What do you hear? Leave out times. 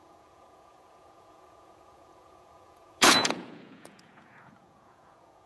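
Inland M1 carbine (.30 Carbine) fired one shot at a time.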